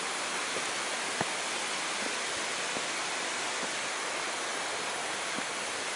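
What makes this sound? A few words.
water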